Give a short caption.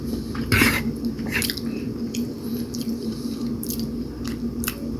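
A man chewing mouthfuls of fried rice: irregular small mouth clicks and smacks, over a steady low hum.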